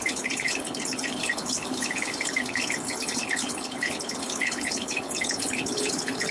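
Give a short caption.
Water dripping and trickling: a dense, irregular patter of small drips.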